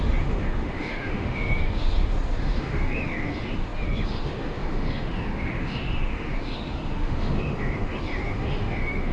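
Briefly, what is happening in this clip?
Small birds chirping and twittering almost without a break, over a steady wash of gentle surf on the beach.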